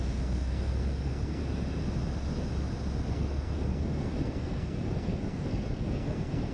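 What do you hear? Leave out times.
Loud, steady wind rushing over the microphone while travelling along a road.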